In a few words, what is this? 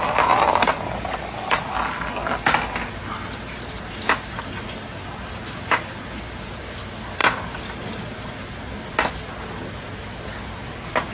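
marbles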